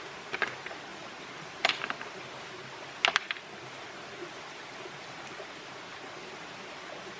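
Steady rush of flowing stream water, with a few short groups of sharp clicks in the first three and a half seconds, the loudest about three seconds in.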